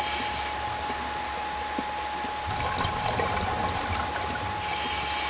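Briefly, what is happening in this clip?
Scuba diver breathing through a regulator underwater, two breaths.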